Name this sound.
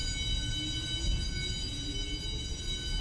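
bridge warning bell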